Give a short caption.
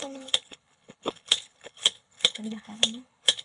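A knife cutting into a large peeled taro root (gaderi).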